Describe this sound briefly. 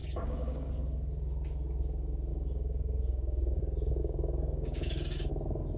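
A few short songbird chirps.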